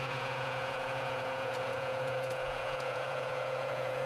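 Aicok five-speed stick blender switched on at its lowest speed, its motor running with a steady whine as it churns heavy whipping cream in a tall beaker.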